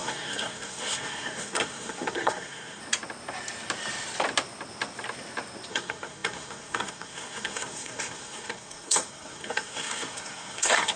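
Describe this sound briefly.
Irregular clicks, knocks and rattles of hard parts being handled as the cooling fan assembly of a 2005 Mazda Tribute is worked loose in the engine bay.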